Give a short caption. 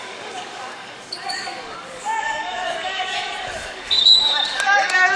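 Scattered voices of players and spectators echoing in a large indoor basketball hall during a break in play, with a basketball bouncing on the hardwood court now and then.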